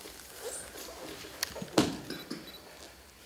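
Barefoot dancers rolling and sliding over each other on a stage floor: soft rubs, small clicks and squeaks of skin and clothing on the floor, with one louder, sharper squeak a little over one and a half seconds in.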